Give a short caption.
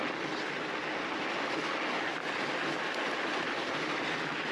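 Fat bike rolling along a packed-snow trail: steady hiss and crunch of the wide tyres on snow, with occasional knocks and rattles from the bike over bumps, heard close up from the handlebars.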